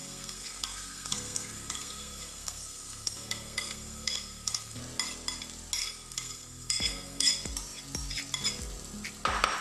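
Chopped red chilies and garlic sizzling in hot oil in a frying pan while a spoon stirs them, clicking and scraping against the pan. The stirring gets busier and louder in the last few seconds.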